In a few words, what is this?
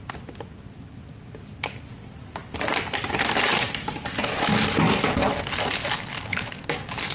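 plastic bag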